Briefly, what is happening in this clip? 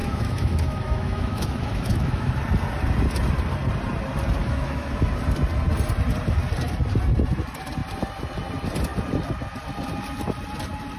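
Riding in an open rickshaw along a road: wind buffets the microphone in a heavy, fluttering rumble under the vehicle's running noise and a faint, gliding motor whine.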